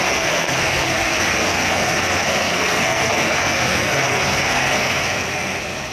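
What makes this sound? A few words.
fountain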